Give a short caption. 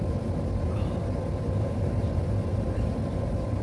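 Steady low background rumble with a faint constant hum, unchanging throughout.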